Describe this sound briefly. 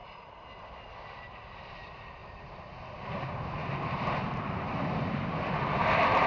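Airplane engines taking off along the runway.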